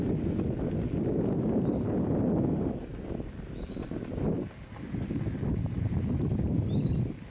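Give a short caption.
Wind buffeting the microphone of a camera carried on a moving bicycle.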